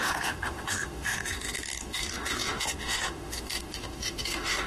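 Large scissors snipping paper in short, irregular cuts, faint clicks about three a second.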